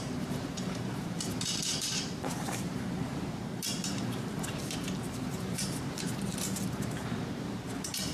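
Metal clicks and clinks of an Allen wrench turning a small set screw in a brushed-metal shower rod end bracket, at irregular intervals with a busier cluster about one and a half seconds in, over a steady low hum.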